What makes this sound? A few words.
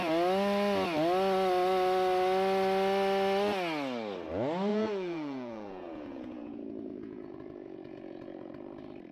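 chainsaw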